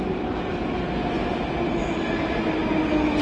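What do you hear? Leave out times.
Moscow metro train braking as it runs into the station.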